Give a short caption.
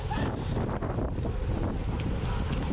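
Loud, steady wind buffeting the microphone of a camera carried on a road bike riding at race speed in a pack, with a low rushing rumble.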